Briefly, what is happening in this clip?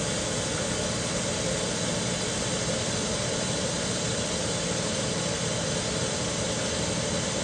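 Microwave oven running with its steady hum and fan noise, mixed with the hiss of steam from a sealed Listerine bottle heating inside it as pressure builds.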